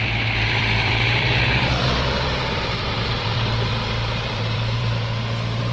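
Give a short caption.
Diesel farm tractor engines running steadily under load as several tractors hitched in tandem pull a loaded sugarcane trolley.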